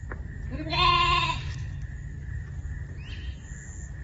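A lamb bleats once, about a second in: a single wavering call lasting under a second.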